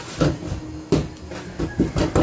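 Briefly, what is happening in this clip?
Hands rolling small balls of bread dough on a stainless steel worktop: soft rubbing, with a few irregular light knocks as the hands and dough hit the metal table.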